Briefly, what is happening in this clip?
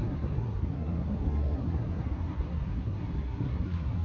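Steady low rumble of outdoor city ambience, heaviest in the bass, with no distinct events.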